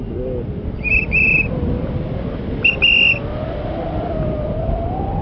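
A whistle blown twice, about a second and a half apart, each time a short pip followed by a longer shrill note. Wind rushes steadily over the microphone in flight.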